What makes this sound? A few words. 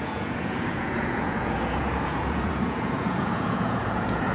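traffic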